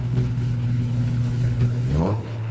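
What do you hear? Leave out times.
Honda S2000 inline-four, just started, running through its new Spoon N1 quad-tip exhaust at a steady idle.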